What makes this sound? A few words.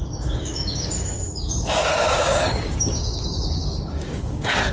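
breathing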